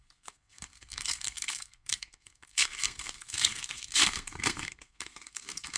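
Foil wrapper of a Pokémon trading-card booster pack being torn open and crinkled by hand. It sets in about half a second in as a rapid crackly rustle and is loudest in the middle, as the foil is pulled apart.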